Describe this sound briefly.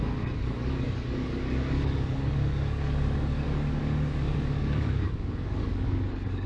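AKT RX1 motorcycle engine running steadily while riding along a dirt track.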